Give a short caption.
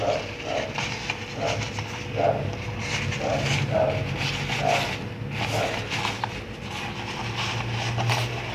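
Thin, slick bag fabric rustling and crinkling in irregular bursts as it is folded by hand and pressed flat into a zip-around wallet case.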